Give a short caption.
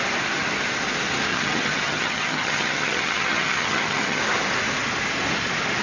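Steady hiss of rain on a moving car and its tyres on a wet, hail-covered road, heard from inside the car.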